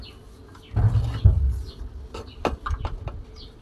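Ugali, a stiff maize-flour porridge, being stirred and pressed in a cooking pot: dull thuds about a second in, then a few short knocks against the pot.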